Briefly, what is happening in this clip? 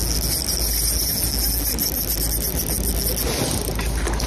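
A spinning reel whirring steadily while a hooked trout is played.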